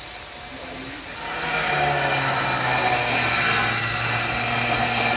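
A power tool starts up about one and a half seconds in and runs steadily, a low hum under a broad hiss.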